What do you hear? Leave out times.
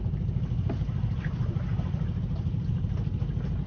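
An engine runs steadily at a low pitch without change, with a few faint clicks over it.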